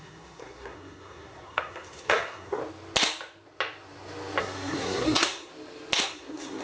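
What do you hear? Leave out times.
Pneumatic brad nailer firing a series of sharp snaps, some in quick pairs, as brads are shot into a hardwood hexagon frame.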